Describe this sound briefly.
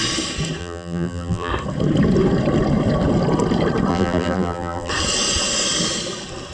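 Scuba regulator breathing underwater.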